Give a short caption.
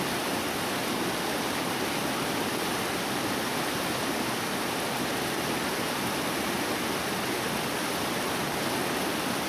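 Rocky mountain stream rushing over boulders and small cascades: a steady, even rush of water.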